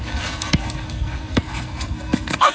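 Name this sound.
basketball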